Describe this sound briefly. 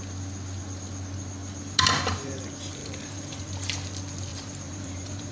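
Hot rice-cooking water pouring from a pot through a metal mesh strainer and draining into a steel sink.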